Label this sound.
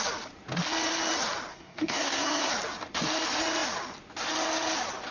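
cordless drill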